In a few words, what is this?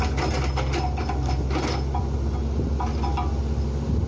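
hydraulic breaker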